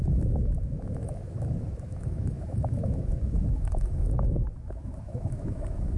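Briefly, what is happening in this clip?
Muffled, low rumbling water noise from a camera filming underwater while snorkeling, with scattered bubbly crackles.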